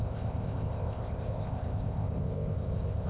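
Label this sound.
machine hum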